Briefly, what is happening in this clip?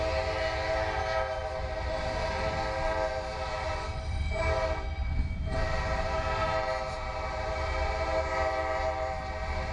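Double-stack container freight train rolling past with a steady rumble of wheels on rail.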